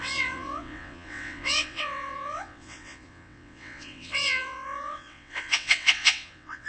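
Rose-ringed parakeet calling: three drawn-out calls that dip in pitch and curve back up. A few sharp clicks follow, and a short rising call comes near the end.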